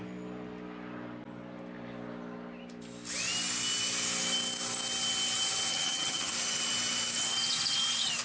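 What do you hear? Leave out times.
Cordless drill drilling a hole through a plastic wall rail into a stud.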